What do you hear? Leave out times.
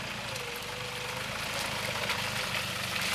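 Toyota Hilux engine running at low revs as the ute crawls down a muddy, rutted track, with scattered crackles over the hum. It grows gradually louder as the vehicle comes closer.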